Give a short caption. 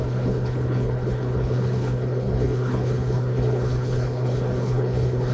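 Honda 100 four-stroke outboard running steadily at full throttle, around 5800 rpm, with the boat planing at about 63 km/h. A constant low drone with no change in pitch or level.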